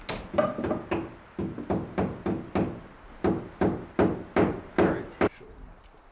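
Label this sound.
hammer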